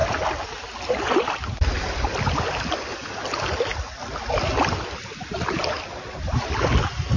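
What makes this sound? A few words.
wading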